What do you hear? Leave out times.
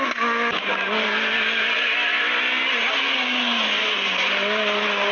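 Kit car and Super 1600 rally cars, among them a Peugeot 306 Maxi and a Citroën Saxo S1600, with their engines revving high. The pitch climbs and drops again and again through gear changes and lifts. The sound jumps abruptly from one car to the next several times.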